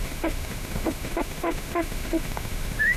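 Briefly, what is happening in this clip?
Twelve-day-old Cavapoo puppies whining and squeaking.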